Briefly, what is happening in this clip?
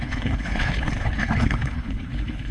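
Mountain bike rolling along a dirt singletrack, recorded from a camera mounted on the bike: a steady low rumble of tyres and ride noise, with a few sharp clicks and rattles from the bike.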